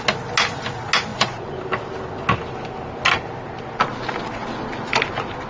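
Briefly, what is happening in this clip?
Scattered sharp clicks, clinks and taps of a screwdriver and the hard plastic starter housing of a Stihl HS45 hedge trimmer as its screws are backed out and the housing is handled.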